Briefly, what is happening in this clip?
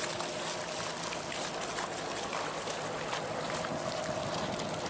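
A pushed barge convoy moving slowly past at close range: water rushing and splashing along the steel hull, growing steadily louder, over the steady hum of the pushboat's diesel engine.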